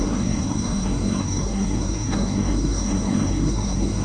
Maribor, Medvedova, Babica
night time at grandma house, fridge and clock sounds
Maribor, Slovenia, 20 November